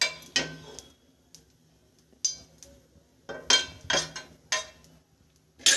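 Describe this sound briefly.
Steel spoon scraping and clinking across a nonstick frying pan as oil is spread over its surface: a series of short strokes in quick groups with brief pauses between them.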